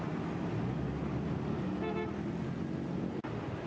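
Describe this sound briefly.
Busy city street traffic: car and scooter engines and tyre noise, with several short horn toots and indistinct voices.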